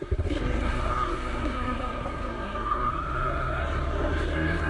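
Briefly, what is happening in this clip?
Yamaha trail motorcycle's single-cylinder engine running under way.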